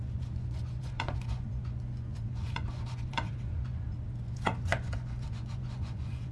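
Kitchen knife sawing through a crisp pan-fried grilled cheese sandwich on a plate: the toasted crust crackles and crunches, with a few sharp clicks, the loudest two about four and a half seconds in. A steady low hum runs underneath.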